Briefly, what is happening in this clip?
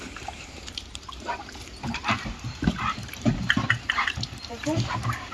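A dog searching by scent, sniffing in short bursts.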